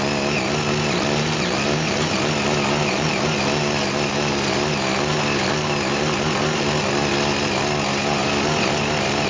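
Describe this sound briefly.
Small engine of a CY80 foldable rotary tiller running steadily under load while its 8-blade rotor churns uncultivated soil.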